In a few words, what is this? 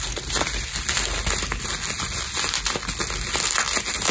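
plastic wrapping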